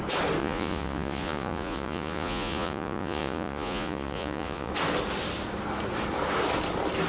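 Two sharp cracks about four and a half seconds apart: neck joints popping during a chiropractic neck adjustment, over a steady hum.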